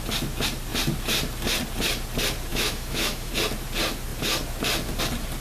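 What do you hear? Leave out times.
Crumpled plastic wrap dabbed repeatedly against a painted canvas board.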